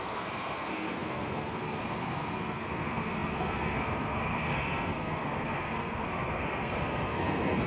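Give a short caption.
Boeing 777-300ER's GE90 turbofan engines on final approach: a steady rushing jet noise with a faint whine, growing gradually louder as the airliner comes closer.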